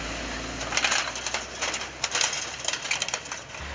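Heavy dump truck crossing a steel-plated bridge deck: the engine runs with a low steady hum while the deck plates clatter and knock irregularly under its wheels.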